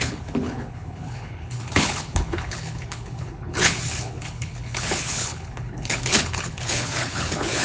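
Gold gift-wrapping paper being ripped and crumpled off a large box, in a run of irregular rustling tears with several louder rips, and tissue paper rustling near the end.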